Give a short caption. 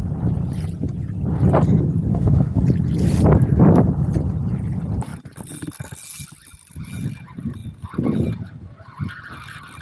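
Wind buffeting the microphone over choppy lake water around a kayak, a loud rushing noise broken by irregular gusts and splashes.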